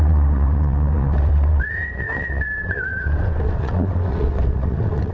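A single high whistled note, held about two seconds with a slight waver and dipping at the end, over a loud low rumble.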